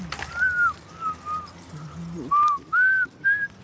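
A person whistling a short tune: about six brief clear notes that rise and fall in pitch, one dipping lower just past the middle.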